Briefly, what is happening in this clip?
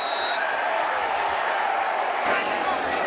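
Football stadium crowd noise, a steady dense din of many voices, reacting to an interception.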